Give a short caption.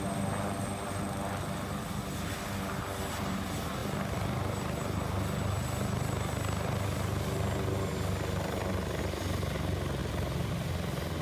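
Helicopter running on the ground with its rotors turning: a steady, loud rotor beat and engine noise.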